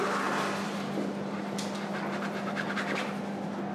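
Palette knife scraping and dragging thick oil paint across a canvas: one long rasping stroke at the start, then a few shorter scrapes.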